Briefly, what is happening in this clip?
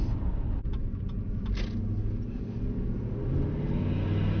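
Cab of a single-turbo 2003 Ford F-150 on the move: steady low engine and road rumble.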